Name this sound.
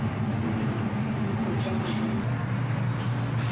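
machine hum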